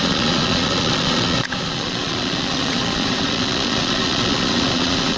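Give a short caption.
John Deere 6215R tractor engine running at high, steady revs to drive a Cestari chaser bin's unloading auger, with a hiss of wheat pouring into a tipper trailer.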